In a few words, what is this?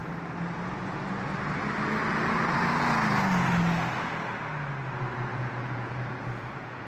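road traffic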